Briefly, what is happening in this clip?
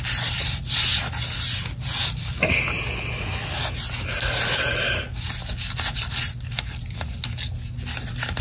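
Toothbrush bristles scrubbing the foamed-up rim of a lawn mower wheel, a quick run of short back-and-forth scrubbing strokes.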